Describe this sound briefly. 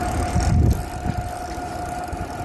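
Steady mechanical whine over a low rumble from the fishing boat's running machinery.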